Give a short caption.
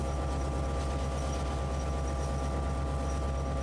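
Diesel locomotive running while the train moves, heard from its cab.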